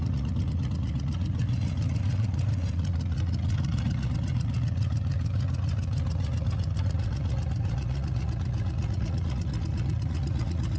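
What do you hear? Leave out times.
Flathead Ford V8, said to be of 1937 vintage and swapped into a Ford N-series tractor, running loud through open headers.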